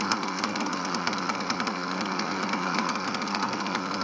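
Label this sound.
nitro engine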